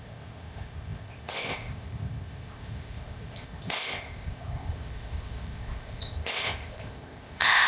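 A woman saying the phonics sound /t/ three times, each a short breathy burst, about two and a half seconds apart.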